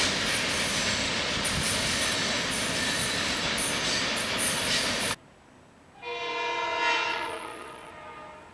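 A freight train's boxcars rolling past with a steady loud rumble and wheel noise, which cuts off abruptly about five and a half seconds in. Then a Metro-North M8 train's horn sounds once from down the line, a chord that swells and fades away over about two seconds.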